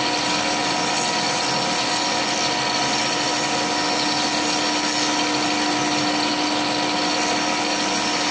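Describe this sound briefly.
Powermatic wood lathe running with a steady motor whine while a turning tool cuts the spinning black walnut bowl, adding a hiss of shavings.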